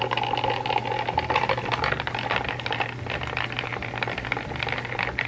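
Mini beauty blender washing machine running with a small makeup sponge and soapy water in its drum: a steady small-motor hum with light rattling clicks. It is struggling with the load.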